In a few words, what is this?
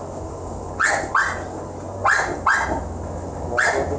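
dog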